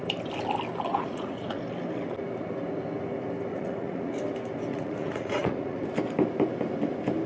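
Toast frying in a pan with a steady low sizzle and faint crackling, with light scrapes and clicks of a wooden spatula and chopsticks. A few sharp knocks come about five and a half to six and a half seconds in as the toast goes onto a wooden cutting board and a knife cuts it.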